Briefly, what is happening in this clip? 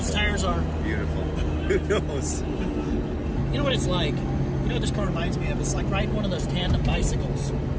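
A man talking inside the cabin of a moving electric-converted Fiat X1/9, over steady road and wind rumble.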